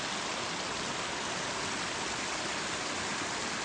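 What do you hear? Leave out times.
Steady rush of river water spilling over the rocks of a riffle at the bank.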